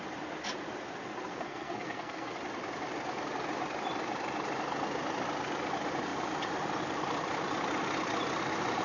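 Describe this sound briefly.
Class 31 diesel locomotive's English Electric engine working under power.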